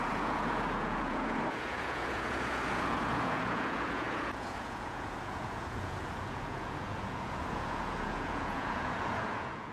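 Steady background hum of road traffic, a continuous rushing noise with no single vehicle standing out; it drops a little in level about nine seconds in.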